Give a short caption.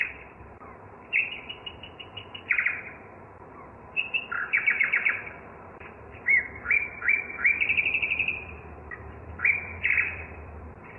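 A bird singing in a string of phrases.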